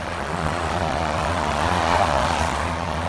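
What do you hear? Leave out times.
Highway traffic going by.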